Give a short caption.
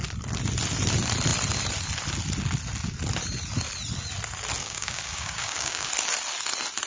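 Close crinkly rustling right at the microphone.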